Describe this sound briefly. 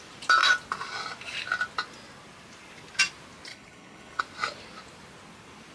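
Metal dishes and utensils clinking and scraping in irregular short knocks, several with a brief ring.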